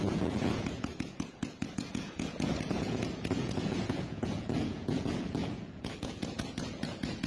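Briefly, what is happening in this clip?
Fireworks and firecrackers going off in a dense, rapid string of cracks and bangs, breaking off briefly a few times before starting again.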